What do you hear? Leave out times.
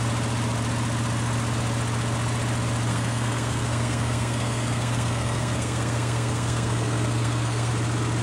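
Chevrolet LT1 5.7-litre V8 idling steadily in a parked Caprice, its pitch wavering briefly; the owner says it will not idle at the proper rpm and he has found no vacuum leak.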